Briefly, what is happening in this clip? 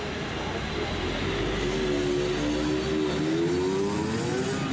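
Bernina Express train running, heard through an open carriage window: a steady running noise.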